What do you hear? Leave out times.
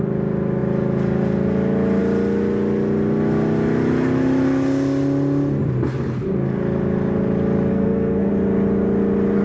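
Ford Mustang GT's Coyote 5.0 V8, with long-tube headers, an X+H crossover pipe and no mufflers or resonators, pulling through the gears. The engine note climbs in long rises, broken by a few gear changes, giving a loud, deep exhaust with a rising wail.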